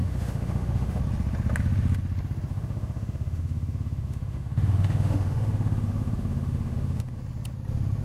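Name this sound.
vehicle engine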